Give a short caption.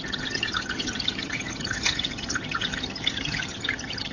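Water trickling from a brass tube fitting down a vivarium's rock background, with a steady patter of small drips and splashes.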